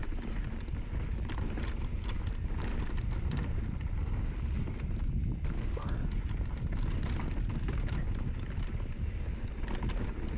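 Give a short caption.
Wind buffeting the microphone as a Rurok Cordillera mountain bike descends a bumpy dirt singletrack, with a steady loud rumble and frequent clicks and rattles from the bike jolting over the trail.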